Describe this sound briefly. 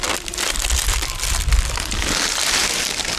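Plastic packet crinkling as it is handled and torn open.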